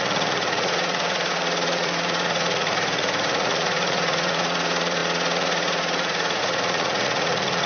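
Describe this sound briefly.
Steady mechanical hum, as of a running motor.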